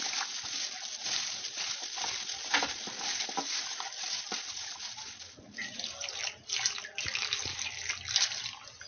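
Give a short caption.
Fish and vegetables sizzling in a frying pan.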